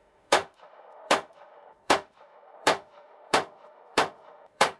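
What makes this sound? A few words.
pistol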